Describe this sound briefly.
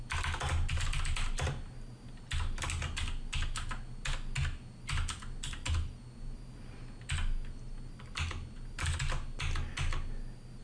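Typing on a computer keyboard.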